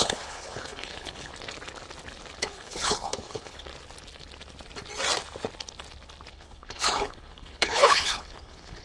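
A flat metal spatula scraping and stirring a thick egg, soya-chunk and potato curry in a metal kadai, in about six separate strokes, the longest about seven and a half seconds in. The curry sizzles quietly underneath.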